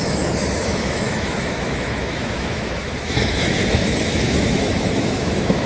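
Ocean surf breaking and washing up a sandy beach, with wind buffeting the microphone; the hiss of the surf grows a little louder a little past halfway.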